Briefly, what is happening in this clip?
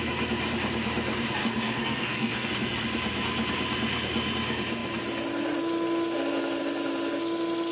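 Woodworking power tools.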